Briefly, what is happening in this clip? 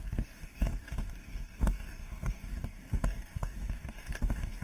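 Motorcycle riding slowly over a rough, stony gravel track: constant irregular knocks and jolts from the bumps over a deep rumble of the engine.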